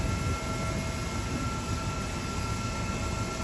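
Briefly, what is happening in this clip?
Steady airport ramp machinery noise.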